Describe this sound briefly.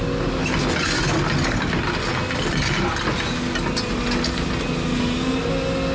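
Volvo 235EL excavator's diesel engine running under hydraulic load, its note shifting as the machine works.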